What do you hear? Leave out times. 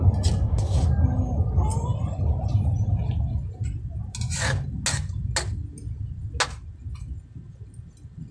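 Metal spatula clinking and scraping against an aluminium wok as chicken pieces are stirred, in scattered sharp clicks.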